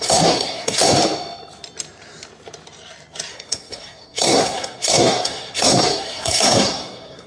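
Slide hammer on a blind bearing puller striking steel on steel, each blow a sharp clang with a short metallic ring. There are three blows at the start and a pause with light clicks, then four more blows about two-thirds of a second apart. The hammer is being used to work a stuck bearing up out of its bore.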